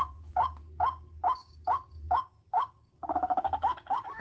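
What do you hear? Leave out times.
White-breasted waterhen (ruak-ruak) calling.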